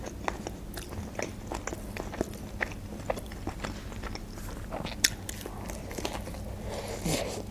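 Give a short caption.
Close-miked eating sounds: wet chewing clicks and smacks from a shawarma wrapped in lavash.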